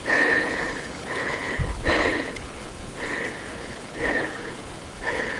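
A person breathing hard, with loud puffs of breath about once a second, like a hiker out of breath on a steep climb.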